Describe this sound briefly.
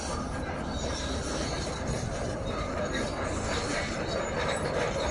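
Crawler bulldozer working, likely the Shantui DH17C2: steel tracks squeal and clank continuously over the running diesel engine, easing briefly a few times.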